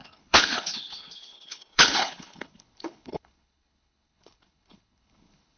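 Two shotgun shots about a second and a half apart, each a sharp crack with a short echoing tail, fired at clay targets during a flush.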